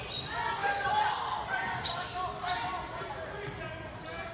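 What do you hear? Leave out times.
A basketball being dribbled and bouncing on a hardwood gym floor during play, with short sharp impacts scattered through, over spectators talking in a large gymnasium.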